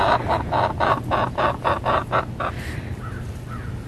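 A hen clucking: a quick run of about ten short clucks, about four a second, growing fainter and stopping about three seconds in, followed by faint chirps from the flock.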